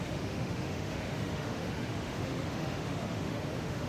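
Steady rush of water from an overflowing lake spilling over its bank or weir, even and unbroken.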